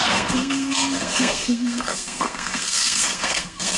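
An animal whining in three short calls, each held on one low, level pitch, with scattered knocks and clatter of objects being moved.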